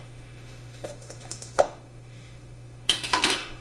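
Raw shrimp going from a metal colander into a stainless steel mixing bowl and being stirred through the marinade by hand: wet handling sounds and metal clinks, with a sharp clink about one and a half seconds in and a louder clatter near the end.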